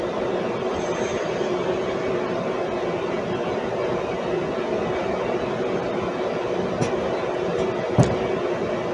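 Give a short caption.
A steady mechanical hum that does not change.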